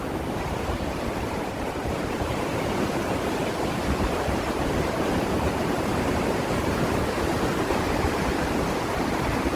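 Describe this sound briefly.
Floodwater of a river swollen by heavy rain, rushing and churning fast: a steady wash of water noise.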